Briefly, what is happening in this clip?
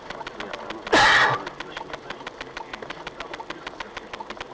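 Cabin sound inside a stopped patrol car with its engine idling: a rapid, even ticking runs throughout.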